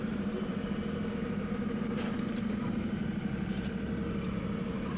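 Toyota Land Cruiser 60 Series engine running steadily under way on a rough sand track, heard from inside the cab as a constant low drone. Two faint knocks come about two and four seconds in.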